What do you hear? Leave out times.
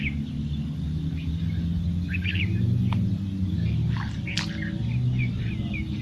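Birds chirping and calling in short scattered notes.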